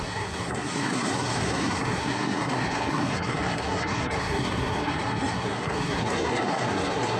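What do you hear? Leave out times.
Indian Railways passenger trains running side by side, a steady rumble with wheels clattering over rail joints, heard through an open coach door.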